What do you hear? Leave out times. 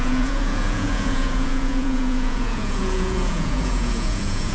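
Volvo L350H wheel loader's 16-litre six-cylinder diesel and hydraulics heard from inside the cab, running under load with the pitch rising and falling as the machine works.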